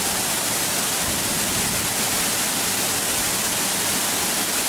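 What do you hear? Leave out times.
Steady, even rush of a tall single-drop waterfall heard at close range at its foot, a constant hiss of falling water with no breaks.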